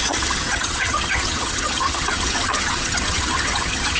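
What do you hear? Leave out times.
A flock of mallards on open water giving faint, scattered quacks and low calls.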